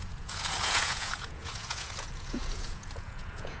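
Dry grass and dead plant stems rustling and crackling, louder in the first second and a half, then fainter.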